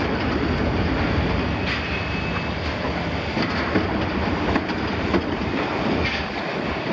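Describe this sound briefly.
Liebherr 974 long-front demolition excavator tearing and bending the sheet steel of a double-walled oil tank with its demolition jaws: continuous metal screeching and grinding with repeated clanks, over the excavator's running engine.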